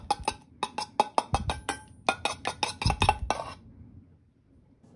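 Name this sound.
spoon in bowl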